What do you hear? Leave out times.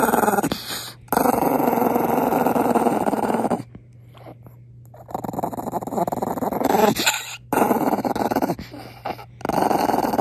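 Maltese dog growling again and again with its teeth bared, annoyed at being kissed.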